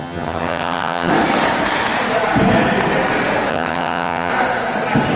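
Indistinct voices of ball hockey players echoing in a gymnasium, with three short thuds on the hardwood floor; the loudest comes about two and a half seconds in.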